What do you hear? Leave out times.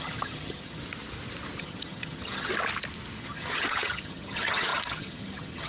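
Water lapping and trickling at a river's edge under a steady outdoor background noise.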